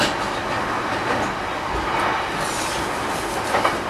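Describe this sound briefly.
Running sound inside a JR East E233 series motor car (MoHa E233) at speed.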